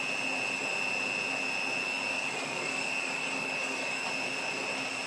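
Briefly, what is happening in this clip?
Ninja compact chopper's motor running.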